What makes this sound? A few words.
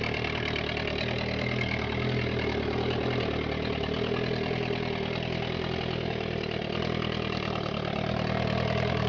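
motorcycle engine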